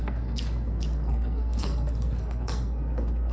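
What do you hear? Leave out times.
Close-miked eating: a person chewing a mouthful of chicken.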